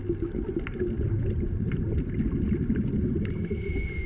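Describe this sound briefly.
Muffled underwater rumble picked up by a GoPro in its waterproof housing, steady and low throughout.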